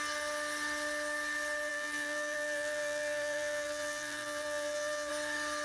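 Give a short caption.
Two high-speed 3-horsepower router motors on an automatic stair trencher running with a steady high whine while routing trenches in a wooden stair stringer.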